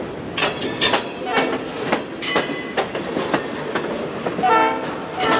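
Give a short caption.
Freight train cars, boxcars and centerbeam flatcars loaded with lumber, rolling past close by: a steady rumble of wheels on rail broken by many sharp clacks as the wheels cross rail joints.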